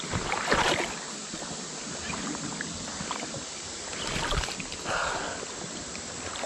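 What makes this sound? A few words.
fishing cast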